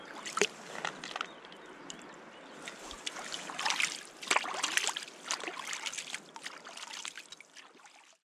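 Hands splashing and sloshing in shallow river water at the bank: a run of small, irregular splashes, busiest in the middle, that cuts off suddenly near the end.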